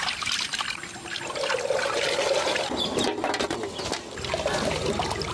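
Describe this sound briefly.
Water pouring and sloshing in a vessel, with scattered knocks and clatter, as raw chicken pieces are washed.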